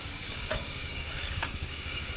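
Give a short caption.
Bicycle on the move: the freewheel ratchet clicks as the bike coasts, over a steady hiss of wind on the microphone.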